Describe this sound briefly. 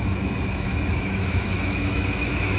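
Electric commuter train (E235-1000 series) pulling away from the platform.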